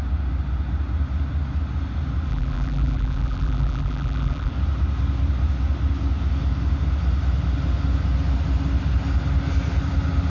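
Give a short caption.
Diesel locomotives of a Union Pacific freight train approaching: a steady low rumble that grows louder throughout.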